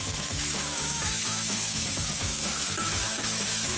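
Lamb shanks, onion and carrot sizzling steadily in a hot stainless steel sauté pan as tomato juice is poured in, with a couple of faint clicks about three seconds in.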